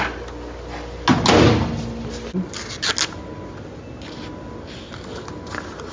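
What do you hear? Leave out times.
Microwave oven door being handled.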